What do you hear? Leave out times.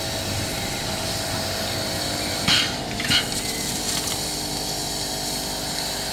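Steam locomotive 03 2155 being turned on a turntable: a steady low mechanical hum and rumble.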